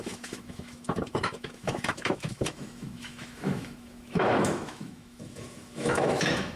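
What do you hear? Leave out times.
Metal clanks and knocks as the front hub and brake assembly of a 2012 Volkswagen Golf R is pulled outward and the CV axle's splined outer end is worked free of the hub.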